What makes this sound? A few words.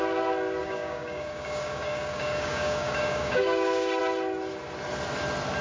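train horn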